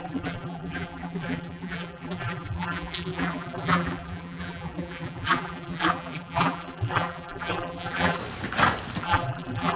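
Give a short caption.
Hoofbeats of a ridden horse moving steadily on soft arena dirt.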